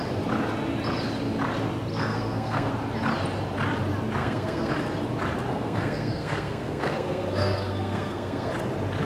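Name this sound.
horse hooves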